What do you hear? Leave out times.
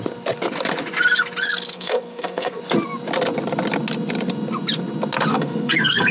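Small plastic and metal parts being handled and fitted into an RC excavator body: scattered clicks, taps and light rattles.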